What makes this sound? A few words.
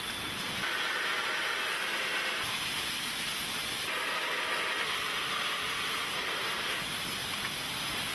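factory machinery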